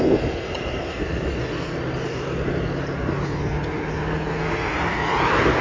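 A passing motor vehicle: a steady low engine hum, with road noise swelling up near the end as it goes by.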